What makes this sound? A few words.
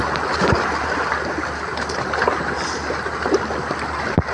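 surf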